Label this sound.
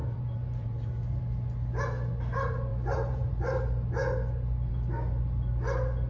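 dog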